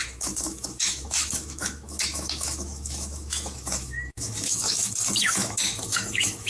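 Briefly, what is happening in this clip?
Budgerigar chattering: a busy run of sharp clicks mixed with short high chirps.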